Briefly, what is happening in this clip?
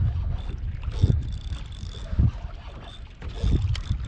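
Wind buffeting the microphone in irregular low gusts, with small waves slapping and splashing against the hull of a Hobie Passport 10.5 sit-on-top kayak.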